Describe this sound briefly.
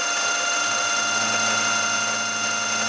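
Milling machine running with a steady whine of several fixed tones while a 6mm carbide end mill cuts a piece of steel.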